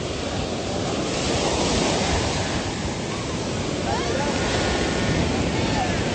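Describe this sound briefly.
Small waves breaking and washing up on a sandy beach.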